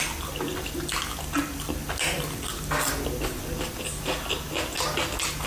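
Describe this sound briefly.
Close-up chewing of chicken curry eaten by hand, with wet lip smacks and sharp mouth clicks scattered irregularly throughout.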